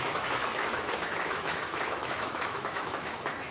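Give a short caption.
A small crowd applauding, many hands clapping at once.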